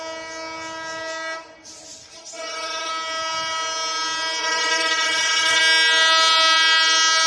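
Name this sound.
train horn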